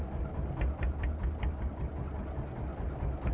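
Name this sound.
boat engine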